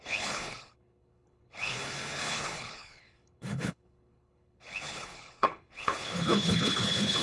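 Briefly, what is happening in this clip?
Carpentry work on wooden furniture.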